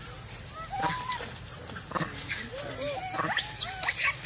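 Macaque monkeys making faint, high coos and squeaks, short calls that arch up and down in pitch. They come thicker and closer together from about a second in, over a steady high hiss.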